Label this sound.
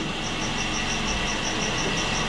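cricket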